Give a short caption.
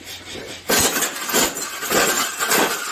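A wire birdcage being stomped and crushed under boots.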